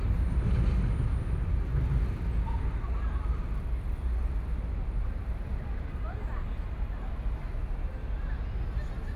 Hongkou District, Shanghai - Environmental sounds, Park
Traffic Sound, The sound traveling through the subway, Trafficking flute master, 're Playing flute sounds
Flute sounds, Zoom H6+ Soundman OKM II
Hongkou, Shanghai, China, 23 November 2013